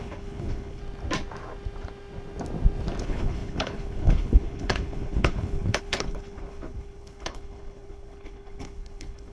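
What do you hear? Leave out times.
Scattered clicks and knocks of a tabletop ironing board and a small craft iron being set down and arranged on a table.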